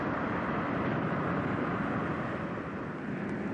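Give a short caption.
Diesel semi-trucks driving past, a steady mix of engine and tyre noise.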